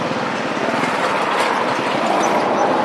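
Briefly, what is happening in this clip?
Steady outdoor background noise, an even rushing that swells and eases slowly.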